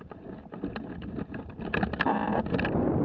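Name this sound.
wind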